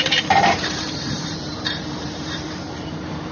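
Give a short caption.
Glass bottles clinking and clattering as they are handled from a shopping cart and pushed one by one into the glass slot of an Envipco reverse vending machine, over the machine's steady low hum.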